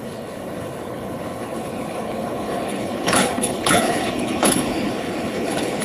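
BMX bike rolling over concrete with a steady noise that slowly builds, then three sharp knocks of the bike hitting the pavement as the rider hops it, a little after halfway and twice more within the next second and a half.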